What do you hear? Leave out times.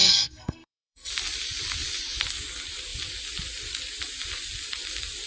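Steady hiss and crackle of an old worn video or film soundtrack, with faint scattered clicks and a low rumble.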